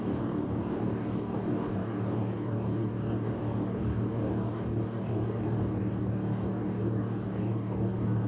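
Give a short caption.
Subaru EA81 flat-four with twin carburettors running at a steady pitch under load as the car climbs a long hill at highway speed, heard from inside the cabin.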